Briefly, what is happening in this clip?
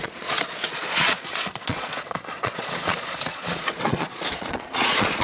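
Cardboard shoebox scraping and rustling against the shipping carton as it is handled and lifted out.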